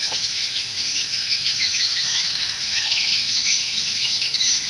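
A dense, steady chorus of high, rapid chirping from insects and small birds in marshy grassland.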